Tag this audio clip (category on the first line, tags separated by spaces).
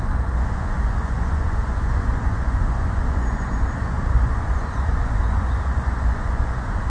Soundscapes > Nature
phenological-recording raspberry-pi natural-soundscape alice-holt-forest field-recording nature meadow soundscape